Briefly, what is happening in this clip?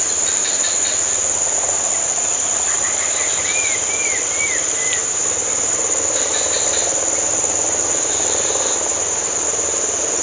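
Steady high-pitched buzzing of insects, unbroken throughout.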